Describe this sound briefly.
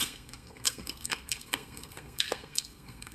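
Close-miked chewing of crispy Shake 'n Bake oven-baked chicken: an irregular string of sharp crunches and crackles from the breaded coating.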